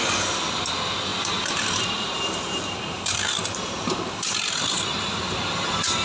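Small kitchen knife cutting a raw green eggplant held in the hand into thin lengthwise slices: faint, scattered clicks and cuts, a few seconds apart.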